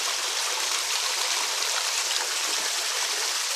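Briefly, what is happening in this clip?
Small waterfall pouring down a rock face and splashing into the pool at its foot: a steady, even rush of water.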